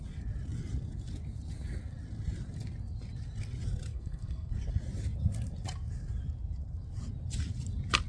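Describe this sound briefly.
Mora knife blade shaving thin curls down a wooden stick to make a feather stick: a run of short, quick scraping strokes.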